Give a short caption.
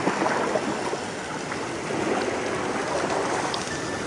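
Small waves washing against the shore in a steady, slowly swelling rush of water.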